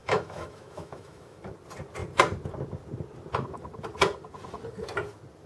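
Phillips screwdriver backing out a small screw from a desktop computer's front USB board and steel chassis: scattered light clicks and ticks. Sharper clicks come about a third of a second in, at about two and a half seconds and at about four seconds.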